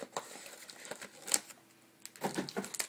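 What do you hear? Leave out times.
Cellophane wrapper of a trading-card pack crinkling and tearing as it is handled and opened, with scattered sharp clicks.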